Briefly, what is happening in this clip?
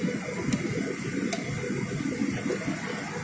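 Jet airliner's turbofan engines and airflow heard inside the passenger cabin: a steady, even noise with a faint constant hum.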